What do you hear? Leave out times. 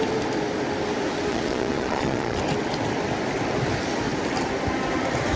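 Steady rush and splash of river current around a drifting inflatable pontoon boat.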